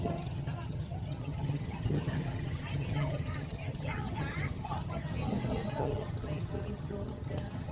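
Indistinct voices talking over a steady low engine rumble from a motorcycle.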